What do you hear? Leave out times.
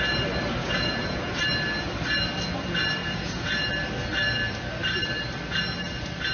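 Amtrak excursion train with an AEM-7 electric locomotive pulling away and receding.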